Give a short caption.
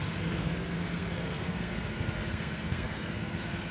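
Concrete pump's engine running steadily.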